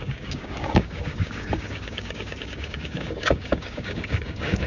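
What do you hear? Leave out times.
A car dust mop rubbing and brushing over a plastic dashboard close to the microphone, with scattered knocks and taps as it moves.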